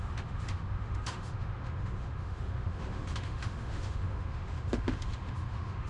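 Light clicks and taps of plastic takeout containers and plastic cutlery as food is cut and eaten, over a steady low hum. A short whine about two thirds of the way through.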